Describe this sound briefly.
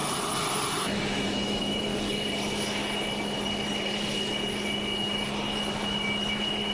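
Twin Pratt & Whitney F119 turbofans of an F-22 Raptor running at ground idle while taxiing, a steady jet whine with high-pitched turbine tones.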